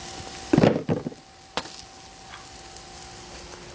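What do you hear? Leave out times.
Burger patties sizzling on a small charcoal grill, with scattered clicks and knocks from handling the food.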